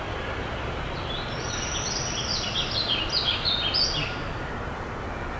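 A songbird sings a quick run of short high chirping notes, starting about a second in and lasting about three seconds, over a steady low background hiss.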